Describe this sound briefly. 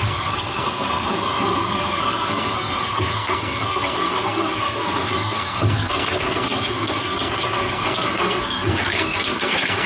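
Cordless drill running a step bit through a combine's sheet-metal wall, enlarging a pilot hole to full size.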